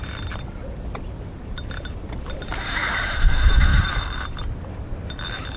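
Spinning reel being wound while a hooked fish is played, its gears whirring and clicking in spells, most strongly from about three to four and a half seconds in. A brief low rumble comes in the middle.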